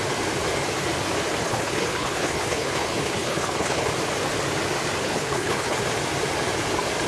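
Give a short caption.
Small waterfall pouring over boulders into a rocky stream: a steady, even rush of splashing water.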